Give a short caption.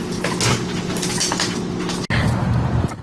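Small dog scrambling out past a baby gate and wire pen, with many quick light metallic clinks and clicks over a steady low hum.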